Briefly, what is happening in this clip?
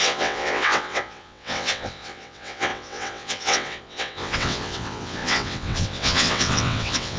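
Ratcheting chain-type fence stretcher being worked by hand: a run of irregular metal clicks and chain links clinking as the ratchet walks along the chain, tightening woven wire fence.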